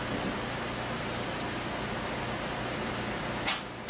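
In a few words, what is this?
shop noise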